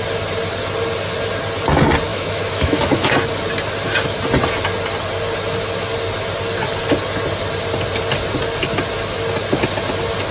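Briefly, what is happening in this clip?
Plastic and metal parts of an old weather-station sensor assembly being handled and unscrewed with a screwdriver: scattered clicks and taps with a few louder knocks, over a steady background hum.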